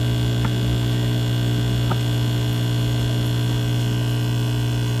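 Aquarium air pump driving a sponge filter, giving a steady low electrical hum, with a couple of faint ticks.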